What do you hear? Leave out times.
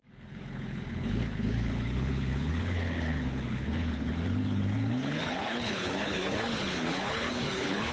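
Competition off-road 4x4's engine revved hard again and again under load on a climb.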